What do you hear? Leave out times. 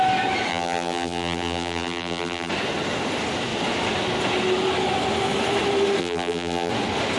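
Commuter electric train running at the station platform: a steady rumble of wheels on rails.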